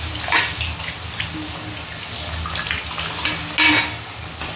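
Wet, squeezed bitter gourd pieces sizzling quietly in hot oil with onions in a kadhai, with scattered small pops and two sharper clicks, about half a second in and near four seconds.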